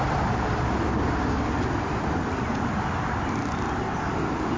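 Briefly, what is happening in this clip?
Low rumble of a distant engine.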